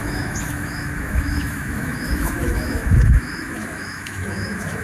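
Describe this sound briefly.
Open countryside ambience.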